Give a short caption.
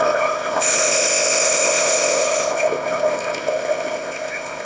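Scuba breathing heard underwater.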